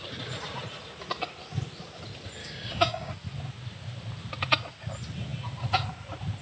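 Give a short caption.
Outdoor farm ambience: a low, uneven rumble, scattered clicks and knocks, and a few faint farm-animal calls.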